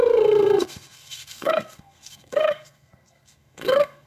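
An 8-week-old baby cooing: one long coo falling slightly in pitch, then three short coos about a second apart.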